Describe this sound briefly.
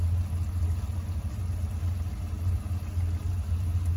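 Steady low hum of a kitchen fan, unchanging throughout, with the adobo sauce bubbling faintly in the wok.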